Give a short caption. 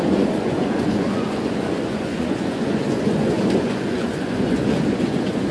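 Steady rain falling.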